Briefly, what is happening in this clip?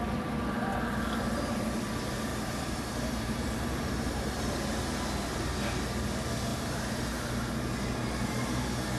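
Cylinder head resurfacing grinder running steadily, its large segmented grinding wheel spinning over the deck face of a Mitsubishi 4M40 cylinder head to skim it flat. The sound is an even mechanical rumble with a thin steady whine over it.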